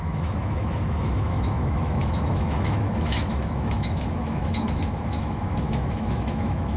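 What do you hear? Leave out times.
Tram running on its rails, heard from on board: a steady low rumble of the running gear with scattered sharp clicks and rattles and a faint electric whine.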